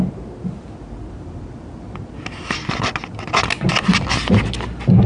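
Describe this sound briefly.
Dull low thumps coming through the ceiling from the upstairs flat.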